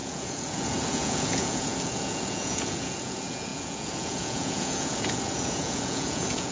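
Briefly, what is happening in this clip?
Veneer line in a plywood mill running: belt conveyors and a rotary veneer clipper make a steady mechanical din with a high hiss and a thin steady hum, with a few faint ticks.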